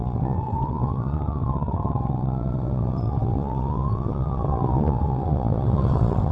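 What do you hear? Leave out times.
A siren wailing slowly.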